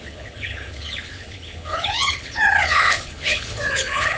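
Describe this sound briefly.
Green parrot calling.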